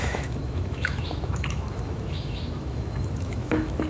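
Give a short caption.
A person chewing a mouthful of rice and fried food eaten by hand, with scattered small wet mouth clicks and brief soft rustles as fingers pick at food on a plate.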